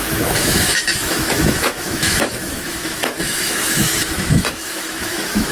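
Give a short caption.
Irregular hammer knocks on a stainless steel sheet.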